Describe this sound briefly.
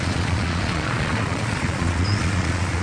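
Steady hiss of rain, with the low rumble of cars driving through water on a flooded street.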